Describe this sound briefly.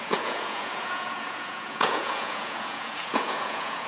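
Tennis balls being struck by rackets in a rally inside a tennis dome.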